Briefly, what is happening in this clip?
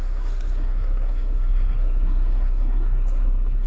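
Low, steady rumble of a Caterpillar wheeled excavator's engine running, heard from inside the cab.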